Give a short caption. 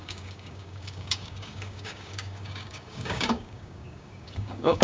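Sheet steel being worked by hand through a bead roller's rollers to form an offset step: scattered clicks, scrapes and light metallic rattles, irregular rather than rhythmic.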